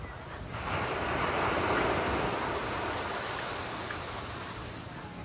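Sea surf: a wave breaking and washing up the beach, its hiss swelling about half a second in and slowly fading over the next few seconds. Wind rumbles on the microphone underneath.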